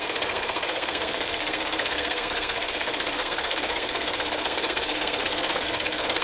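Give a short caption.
Simplicity serger (overlocker) running steadily as it serges the cut edge of a terry towel to keep it from fraying.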